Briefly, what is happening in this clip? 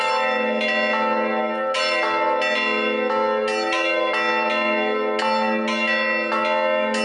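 Three swinging church bells in an open-frame bell tower ringing together in full peal, their strokes overlapping in a steady, unbroken clangour.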